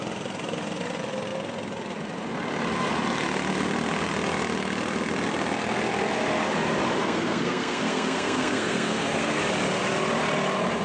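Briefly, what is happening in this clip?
Several go-kart engines running as the karts lap the track, their pitch rising and falling as they accelerate and brake through the corners, the sound swelling as karts pass close and fading as they move away.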